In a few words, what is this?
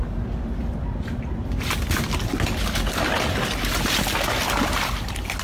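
crocodiles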